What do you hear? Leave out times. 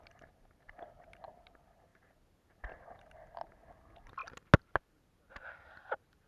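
Handling noise from an action camera being moved about: rubbing and rustling against its housing.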